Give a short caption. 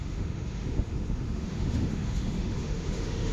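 Steady low rumble of wind on the microphone mixed with a motorcycle's running engine and tyre noise while riding.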